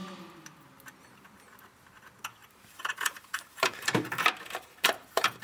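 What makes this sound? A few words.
socket wrench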